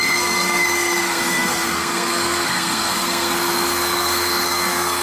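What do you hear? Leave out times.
Table saw running with a steady whine while a piece of rigid foam board is fed through the blade.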